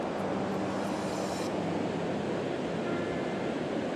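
Steady rush of a river flowing over a shallow stony bed, an even noise with no breaks.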